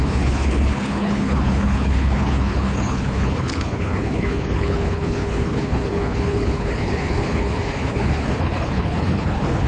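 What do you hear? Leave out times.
City street traffic.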